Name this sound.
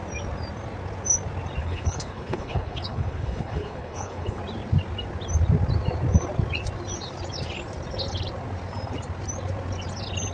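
bird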